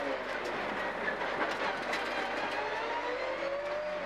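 Mitsubishi Lancer Group N4 rally car's turbocharged four-cylinder engine, heard from inside the cabin under hard acceleration. The engine note climbs steadily in pitch through the second half.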